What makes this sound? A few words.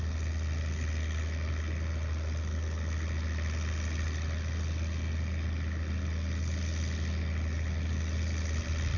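engine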